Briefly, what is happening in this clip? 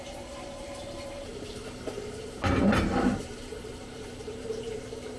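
Knocks and clatter of a heavy enamelled cast-iron Dutch oven and its lid being handled on a countertop, a few separate clunks over a steady low hum.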